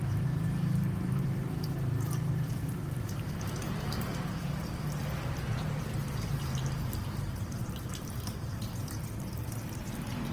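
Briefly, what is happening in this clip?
Water dripping and trickling, with scattered small drips.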